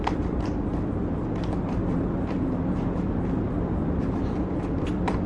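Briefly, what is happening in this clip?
A plastic 3x3 Rubik's cube being turned by hand: scattered light clicks of the faces turning, with a few sharper clacks, over a steady low hum.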